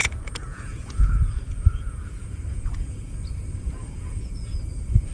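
Low rumbling thumps of wind and handling on the microphone, with a few small clicks near the start and faint bird calls in the background.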